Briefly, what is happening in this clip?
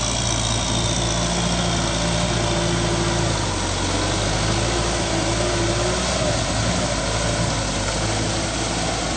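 Kubota M6040S tractor's diesel engine running steadily under load while it drives a rotary tiller through flooded rice-paddy mud.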